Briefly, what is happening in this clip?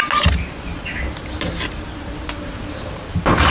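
A metal ladle scooping soup from a large aluminium pot and clinking against a ceramic bowl, with a few sharp clinks and low knocks.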